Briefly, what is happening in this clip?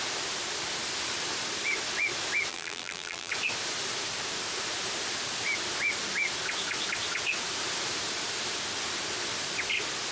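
Steady rush of falling water from a tall waterfall.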